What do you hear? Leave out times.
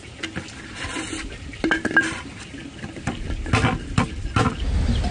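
Machete chopping a green bamboo pole on a wooden block.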